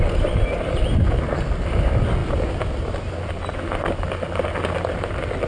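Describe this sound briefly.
Hardtail pedal-assist bicycle rolling over loose dark gravel: a steady crunch and rumble of the tyres on the ground.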